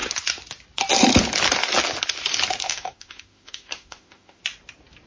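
Plastic sleeve around a flower bouquet crinkling as the bouquet is handled and set into a ceramic jug. The crinkling is dense for about three and a half seconds, then thins out into a few scattered crackles.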